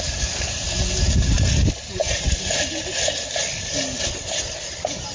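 Strong wind buffeting the microphone in gusts for about two seconds, then easing to a steady hiss with light scattered clicks.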